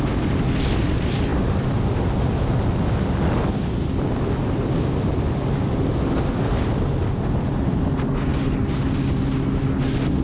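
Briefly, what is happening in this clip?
Yamaha VX Deluxe WaveRunner running steadily at cruising speed, its engine a constant drone under heavy wind buffeting on the mounted camera's microphone and the rush of water. Short hissing swells of spray come several times.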